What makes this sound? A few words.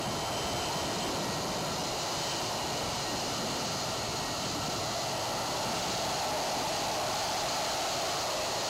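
jet engine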